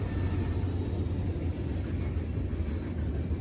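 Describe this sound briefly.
Freight train cars rolling through a road crossing, a steady low rumble of wheels on the rails.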